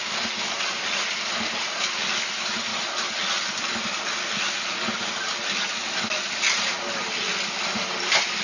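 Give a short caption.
Wet concrete full of gravel scraping and rattling as it slides down into a trench over a steel rebar cage, over the steady hum of a concrete mixer running.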